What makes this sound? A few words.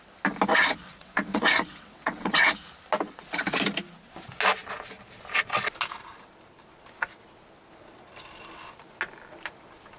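table saw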